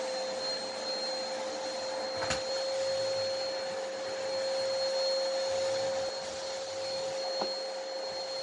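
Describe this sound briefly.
Canister vacuum cleaner running steadily with a high whine over its rushing air, with two sharp knocks along the way.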